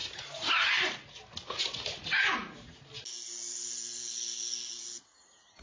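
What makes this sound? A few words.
dog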